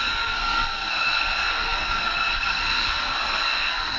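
B-2 Spirit stealth bomber's turbofan engines running while it taxis: a steady jet whine, several high tones held over a rushing hiss.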